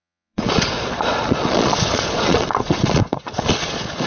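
Hurried footsteps crunching through dry leaf litter and snapping twigs, starting about half a second in, as people move quickly through bush on foot.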